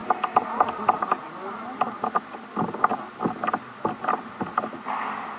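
Irregular clicks and knocks of ice hockey sticks and puck on the ice, echoing around an indoor rink, with a short hiss near the end.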